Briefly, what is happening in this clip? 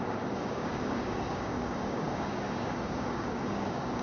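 Jet aircraft engine noise at an airport: a steady rush with a low steady hum underneath.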